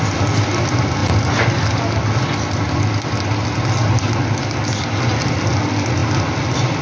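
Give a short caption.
Steady rushing roar of a fan-blown charcoal grill, air being forced through the burning coals, with a few faint crackles from the fire.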